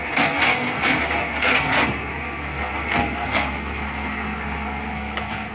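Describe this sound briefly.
Diesel engines of JCB and Tata hydraulic excavators running steadily while digging, with scattered sharp clicks and knocks over the drone.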